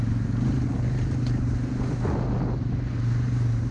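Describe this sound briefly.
ATV engine running steadily as the quad is ridden along a dirt trail.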